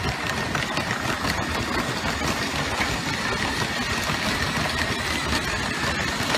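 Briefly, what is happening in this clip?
LEGO train rolling on plastic LEGO track, its wheels clicking rapidly over the rail joints, with a steady high whine from its electric train motor.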